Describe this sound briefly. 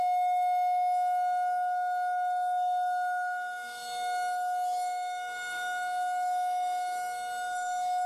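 Federal Signal 2001-SRN 12-port DC tornado siren sounding a steady, unwavering tone during a siren test. The loudness swells and fades as the rotating horn sweeps toward and away.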